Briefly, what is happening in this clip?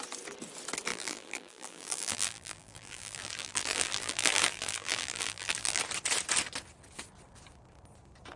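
Plastic packaging crinkling and tearing as a handlebar is unwrapped, with scattered small clicks and knocks of parts.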